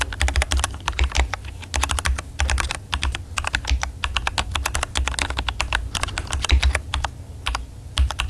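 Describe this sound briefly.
Continuous fast typing on a Keychron K6 Pro mechanical keyboard with Keychron Red linear switches and PBT double-shot OSA-profile keycaps.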